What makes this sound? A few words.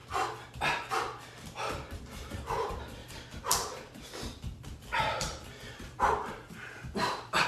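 breathing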